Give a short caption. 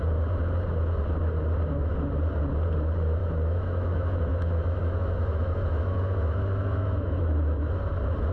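Dirt-track race car's engine running hard at racing speed, heard from inside the open cockpit as a loud, steady, deep drone.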